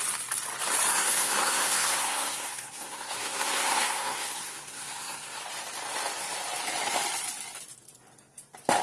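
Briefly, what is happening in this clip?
Popcorn poured from a cardboard box into a glass bowl: a loud, dense rattling rush of pieces hitting the glass and each other.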